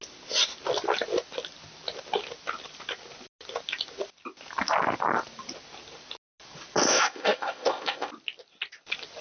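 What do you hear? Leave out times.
A person chewing and crunching Korean side dishes close to the microphone.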